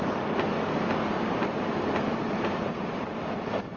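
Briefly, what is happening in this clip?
Piling drill rig running steadily as its auger bores into sandy ground, a dense, constant machine rumble and rattle.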